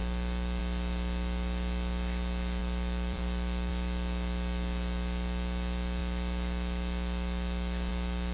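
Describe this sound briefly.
Steady electrical mains hum with a layer of hiss, unchanging throughout.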